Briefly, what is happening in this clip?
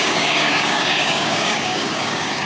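Radio-controlled model jet flying past.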